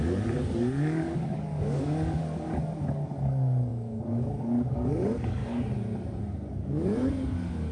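Sports car engine idling with a steady low note, blipped repeatedly: about five short revs, each rising sharply in pitch and falling back.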